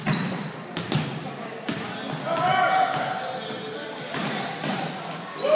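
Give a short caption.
Basketball bouncing on a hardwood gym floor amid players' shouts and short sneaker squeaks, all echoing in a large gym.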